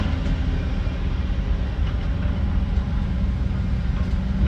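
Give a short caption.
Heavy earthmoving machines working, a crawler bulldozer and a tracked excavator.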